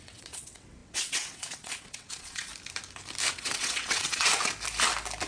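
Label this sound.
foil wrapper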